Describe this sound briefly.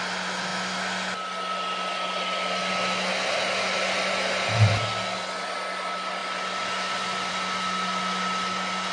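Bosch GHG 660 LCD heat gun running steadily, a steady blowing rush over a constant motor hum, as it shrinks heat-shrink tubing over a wire splice.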